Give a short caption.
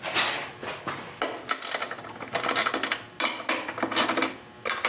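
Socket ratchet clicking in fast runs with short pauses, loosening the 5/16-inch bolts that hold a lawn mower engine's gas tank.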